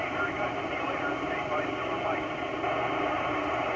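FM receiver audio from the AO-91 amateur satellite's downlink on an Icom IC-9700 transceiver: steady radio hiss, with a faint, noisy voice of another station coming through it.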